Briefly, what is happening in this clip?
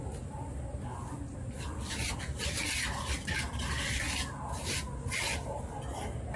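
Leafy plant stems and leaves rustling, snapping and tearing in short, irregular bursts as someone works them by hand.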